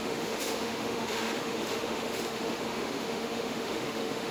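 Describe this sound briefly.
Steady hum and hiss of a fried-food stall's kitchen machinery and ventilation.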